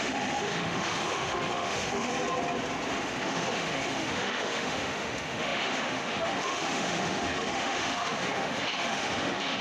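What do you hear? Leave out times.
Long-reach hydraulic excavators running while brick walls and rubble are broken down, with continual clattering and crumbling of falling masonry over the steady engine noise. Voices can be heard in the background.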